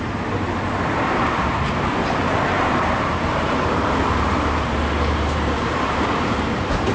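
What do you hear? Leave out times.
Road traffic noise with a motor vehicle passing.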